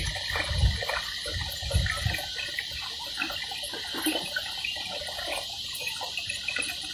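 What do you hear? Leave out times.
Thin stream of water trickling from a plastic jerry can's spout into a concrete basin, faint and steady.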